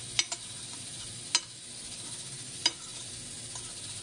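Butter being spread over the bottom of a glass baking dish, with a few light clicks against the glass in the first three seconds over a steady background hiss.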